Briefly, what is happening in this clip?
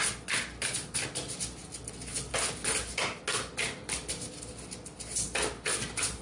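A deck of cards being shuffled by hand: quick, irregular flurries of card clicks and slaps with short pauses between them.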